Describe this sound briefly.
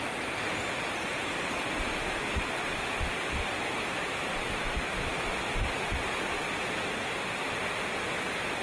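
Mountain stream rushing over a rocky cascade: a steady, even rush of white water.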